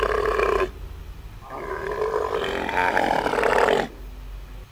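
Camel calling: two long, drawn-out pitched calls, the first ending about a second in and the second lasting from about two to four seconds in.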